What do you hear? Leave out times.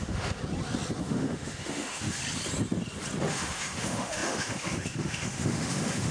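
Radio-controlled off-road model cars racing around a track, their motors running, with the noise rising and falling as the cars come and go.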